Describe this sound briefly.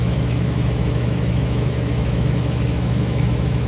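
Aquarium pumps and filtration running: a steady low hum with a continuous wash of moving water.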